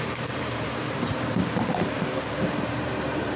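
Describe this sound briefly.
Scattered small clicks and taps from handling a small metal spoon, a steel bowl and a glass jar with its plastic lid.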